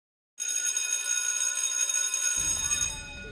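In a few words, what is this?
school bell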